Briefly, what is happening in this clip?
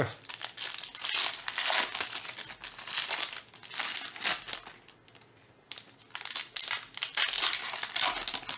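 Foil wrapper of a trading-card pack being torn open and crinkled by hand, in irregular bursts of crackling.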